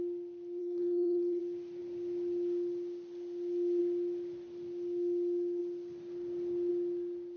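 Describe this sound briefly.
Singing-bowl drone from a sound-bath track.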